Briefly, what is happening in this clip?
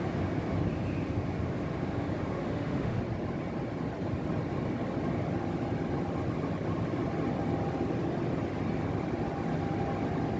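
CC 206 (GE C20EMP) diesel-electric locomotive running as it creeps along the platform track, its engine a steady rumble.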